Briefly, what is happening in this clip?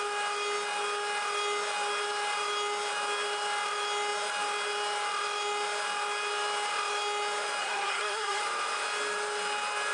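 Router spindle of a WorkBee CNC running at high speed with a steady high whine while an end mill cuts 6061 aluminium.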